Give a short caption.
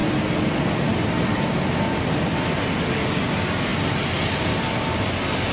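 Kibble dog-food production line running: a loud, steady machinery din from the extruder, dryer and conveyor, with faint steady hums.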